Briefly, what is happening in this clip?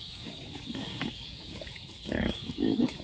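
Black pigs grunting in short, irregular bursts while foraging, with a few sharper, louder grunts scattered through.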